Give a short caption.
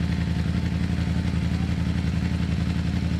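2022 Ducati Streetfighter V4S's 1103 cc V4 engine running at low revs while cruising, its note changing abruptly a few times as the throttle and gears change.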